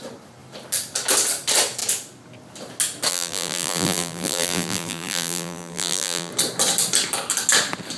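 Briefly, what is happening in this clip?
Scuffling: irregular clicks, scratches and rustling as a blue nose pit bull puppy scrambles and play-attacks right at a handheld phone, which is being knocked about. There are a few louder stretches of rustle along the way.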